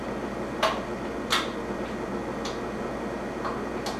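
Claw hammer tapping lightly on an aluminium drink can, banging a ring into a homemade soda-can stove: about five sharp taps at uneven spacing, the second the loudest.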